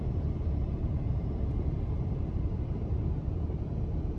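Steady low rumble of a semi truck's engine idling, heard inside the cab. A single faint click comes near the end.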